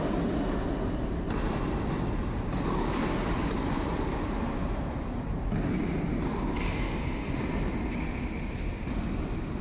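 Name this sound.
room ambience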